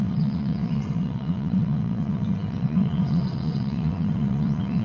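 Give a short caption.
Steady low outdoor rumble with small birds chirping over it.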